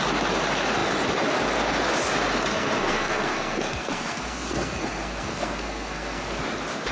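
Mediterranean surf washing steadily onto a sandy beach, a continuous rush of waves, with wind rumbling on the microphone now and then.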